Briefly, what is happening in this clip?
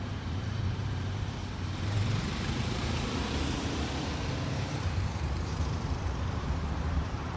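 Road traffic ambience.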